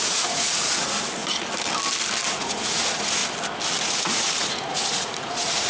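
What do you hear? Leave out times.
Thin plastic bag and paper wrapping crinkling and rustling as they are handled, coming and going in irregular crackles.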